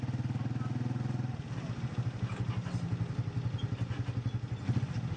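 An engine running steadily at idle, with a fast, even pulse.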